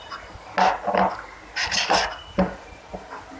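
Yellow glue slime being scraped out of a red plastic bowl and handled on a tabletop, making a few short knocks and sticky squishes bunched together a second or two in; the loudest comes suddenly about half a second in.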